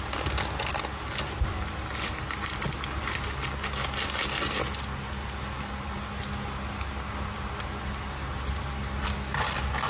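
A handful of loose American coins clinking together in gloved hands: scattered small clinks, busiest about four to five seconds in. Near the end comes a short burst of rustling as a small plastic zip bag of coins is handled.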